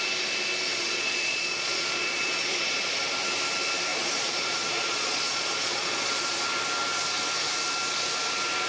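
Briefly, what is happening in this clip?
Boeing 747-400's four Rolls-Royce RB211 turbofan engines at taxi power as the jet rolls past.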